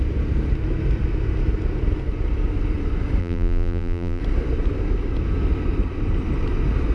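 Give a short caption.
Honda CB Twister's 250 cc single-cylinder engine running under way, mixed with a steady, loud low rumble of wind and road noise on the helmet camera.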